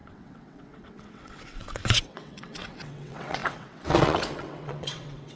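Debris falling inside a crumbling concrete tower: a sharp crash about two seconds in, then a louder, longer clattering crash about four seconds in, echoing through the hall.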